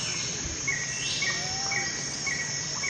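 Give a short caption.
Several birds calling and chirping over a steady high insect drone: a fast run of short repeated chirps, sweeping whistled calls.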